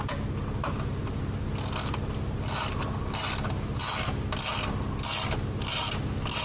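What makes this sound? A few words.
ratchet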